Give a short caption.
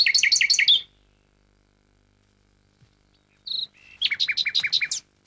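A songbird singing in short, separate phrases of rapid repeated high notes.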